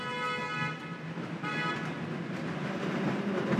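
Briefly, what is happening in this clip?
A vehicle horn honks three short times, the last one fainter.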